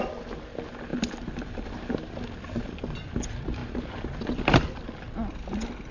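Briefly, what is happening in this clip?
Mountain bike, a Specialized Stumpjumper, rolling over rough trail: a steady rumble of tyres and wind on the microphone, broken by frequent sharp knocks and rattles as the bike hits rocks and roots.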